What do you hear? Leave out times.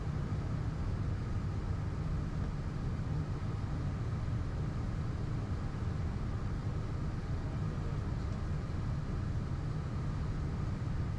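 Airbus A320 taxiing, heard from inside the cockpit: a steady low rumble with a faint steady hum above it.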